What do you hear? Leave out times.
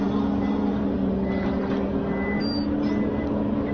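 Ponsse Elephant forwarder's engine and crane hydraulics running steadily as it loads logs.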